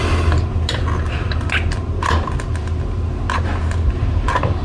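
A hot-melt glue gun being worked and handled: a handful of scattered clicks and taps, the sharpest about two seconds in.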